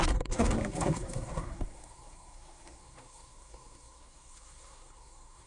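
A loud burst of knocks and clatter for about two seconds, then a quiet low hum inside a car slowing almost to a stop.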